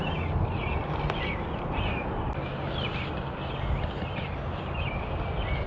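Small birds chirping repeatedly in short calls, over a steady low rumble on the microphone.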